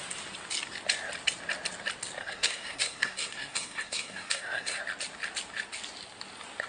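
Syringe plunger on a YAMIK sinus catheter worked rapidly back and forth, giving a run of sharp clicks and squelches about three to four a second as the drug is pumped into the nose, thinning out near the end.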